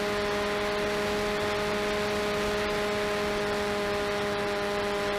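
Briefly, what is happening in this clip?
Brushless electric motor (RCTimer 5010 630KV on a 4S LiPo) driving the delta wing's propeller in flight, a steady whine over wind hiss as picked up by the onboard camera.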